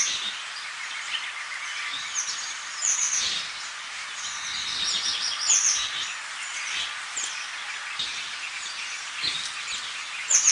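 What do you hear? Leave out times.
Birdsong.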